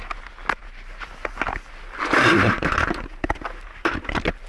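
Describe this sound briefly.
12-gauge shotgun shells and cardboard ammunition boxes being handled on a table: scattered light clicks and rattles.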